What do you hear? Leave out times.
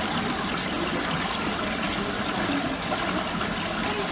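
Steady trickling of running water in a penguin pool.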